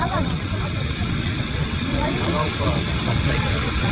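Indistinct voices of a crowd talking over a steady low rumble. No firework bursts are heard.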